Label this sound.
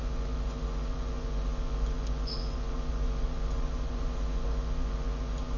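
computer mouse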